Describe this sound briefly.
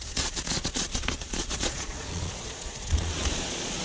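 Granular fertilizer pouring from a big bag into a spreader hopper. A crackling trickle of granules comes first.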